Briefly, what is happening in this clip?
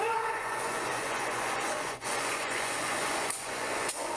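Steady, dense outdoor street noise with indistinct voices of onlookers mixed in, recorded on a handheld phone, with a few brief drops in level.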